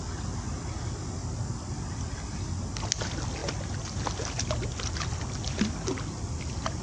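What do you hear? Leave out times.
A spinning reel being cranked as a hooked fish is reeled in to the bank, over a steady low rush.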